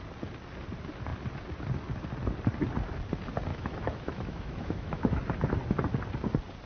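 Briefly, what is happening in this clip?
Horse hooves galloping on dirt: a dense, fast clatter of hoofbeats over a steady hiss.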